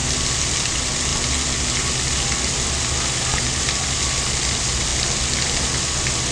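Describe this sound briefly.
Steady background hiss with a faint low hum underneath; the cranes make no calls.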